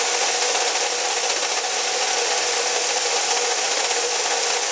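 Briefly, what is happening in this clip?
Chevy Cavalier 2.4L Twin Cam four-cylinder running with a steady grinding, rubbing noise from a bad alternator bearing.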